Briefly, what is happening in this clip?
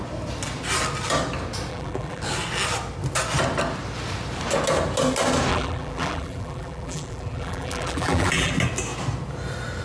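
Metal utensils clattering and clinking against stainless steel pots, a bowl and a glass jar while a thin herbal liquid is poured and drips into a jar and a bottle.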